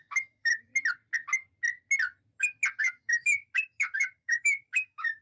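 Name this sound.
bulbul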